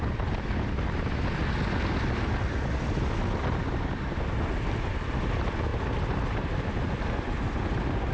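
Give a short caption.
Sodi rental go-kart's engine running at racing speed, heard from on board the kart with road and wind noise.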